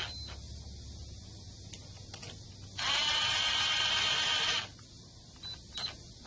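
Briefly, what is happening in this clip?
Cordless power driver spinning a socket on an extension against the cylinder head of a Briggs and Stratton V-twin small engine, in three runs.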